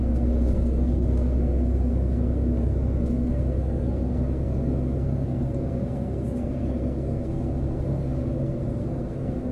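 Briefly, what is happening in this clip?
Bus engine and cabin noise heard from inside a moving city bus: a steady low engine drone with held tones.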